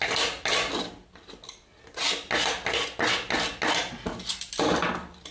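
Enamel insulation being scraped off the end of an enamelled copper coil wire against a plywood board: quick rasping strokes, about three a second, with a pause about half a second in before a longer run of strokes.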